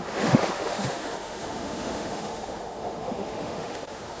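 Sea water washing and lapping against the rocks of a breakwater, a steady noisy rush with wind on the microphone. A single brief sharp sound stands out about half a second in.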